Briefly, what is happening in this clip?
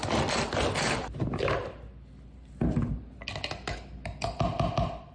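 A hand-powered mini garlic chopper rattling in several bursts as its blades whirl and mince the cloves inside the plastic bowl.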